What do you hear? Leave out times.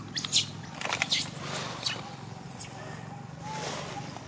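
Baby macaque calling: two short wavering whimpers.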